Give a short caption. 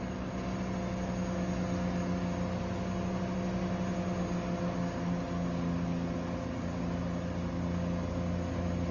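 Caterpillar D9T bulldozer's C18 diesel engine running with a steady deep drone, its pitch shifting slightly a few times.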